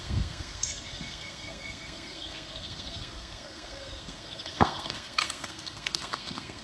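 A football kicked on a concrete pad, with one sharp thump about four and a half seconds in and light taps of play afterwards. Birds sing from the trees in short, rapid trills several times.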